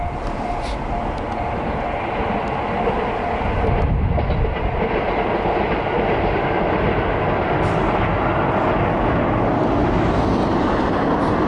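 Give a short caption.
A Kyushu Odan limited express diesel railcar (KiHa 185 series) running along the track. Its engines and wheels make a steady, continuous rail noise as it passes.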